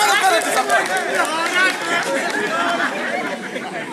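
Speech only: voices talking throughout, with overlapping chatter.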